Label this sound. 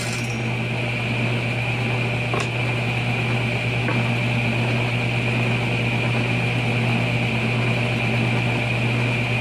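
table saw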